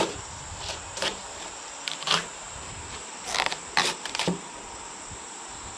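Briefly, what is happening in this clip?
A knife cutting through watermelon, with irregular sharp clicks and knocks of the blade and slices on a ceramic plate and a wooden table. Under it, insects keep up a steady high drone.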